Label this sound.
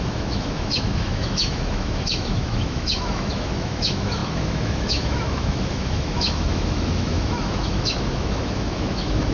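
bird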